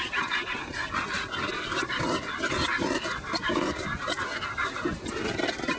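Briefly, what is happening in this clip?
German Shepherd panting hard in quick repeated breaths during rough play, with scattered clicks and knocks.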